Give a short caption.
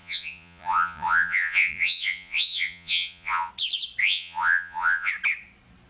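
White-rumped shama singing. It opens with a quick run of short repeated notes.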